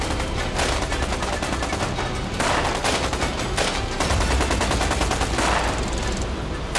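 Sustained rapid machine-gun fire, with louder bursts every second or so, over the low drone of motorcycle engines.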